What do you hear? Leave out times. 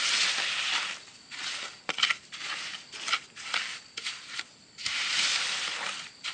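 Sand and cement being worked with hand tools.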